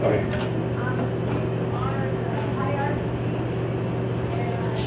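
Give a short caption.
Classroom room tone: a steady low hum with faint voices murmuring in the background and a few soft knocks.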